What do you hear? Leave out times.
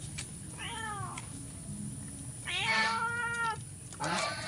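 Captive crows calling.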